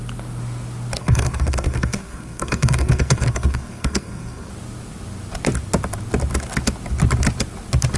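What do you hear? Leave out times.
Typing on a computer keyboard.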